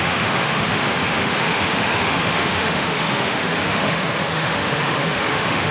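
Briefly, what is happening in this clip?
A long freight train of open-top wagons rolling past, the steady noise of its wheels running on the rails.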